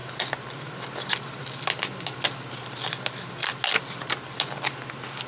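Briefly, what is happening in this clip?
Hands rustling, smoothing and folding a thin paper coffee-filter envelope.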